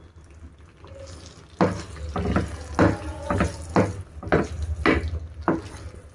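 A spatula stirring fried soya chunks through thick sauce in a non-stick frying pan. It makes about eight short scraping strokes, roughly two a second, starting about one and a half seconds in.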